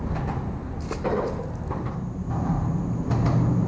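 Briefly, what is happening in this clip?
Low rumble of vehicles passing on the bridge.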